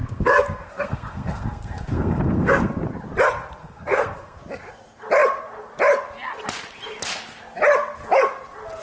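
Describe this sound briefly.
A young Belgian Malinois barking repeatedly in quick runs of sharp barks at the helper during protection training.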